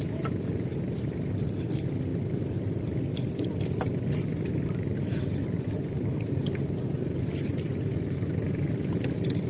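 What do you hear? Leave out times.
A steady low rumble on a small outrigger fishing boat, with scattered light clicks and scrapes as a longline is hauled in by hand over the side.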